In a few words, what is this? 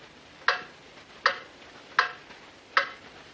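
clock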